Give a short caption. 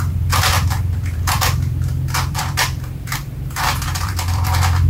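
Plastic pieces of a Grilles II twisty-puzzle cube clacking as its layers are turned by hand.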